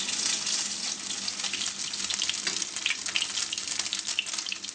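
Small potato pancakes (deruny) of grated-potato batter frying in hot sunflower oil in a frying pan: a steady sizzle full of quick small crackles.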